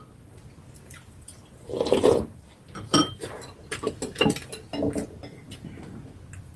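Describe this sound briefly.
Scattered light clinks and taps of metal chopsticks and spoons against ceramic dishes, with a few short soft noises of people eating in between.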